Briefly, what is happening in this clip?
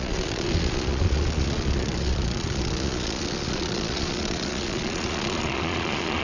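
A pack of Honda cadet racing karts with small four-stroke engines running flat out around the circuit, a steady buzzing drone.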